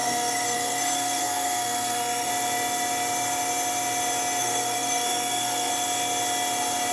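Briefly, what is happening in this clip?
Small lathe motor running at a steady high whine, spinning a stainless steel ring core in a collet chuck while it is held against wet Zona polishing paper.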